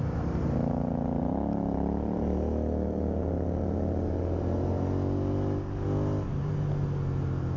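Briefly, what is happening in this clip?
Royal Enfield Continental GT 650 parallel-twin motorcycle engines with loud aftermarket exhausts running under way, the engine note rising and falling several times as they pull and shift.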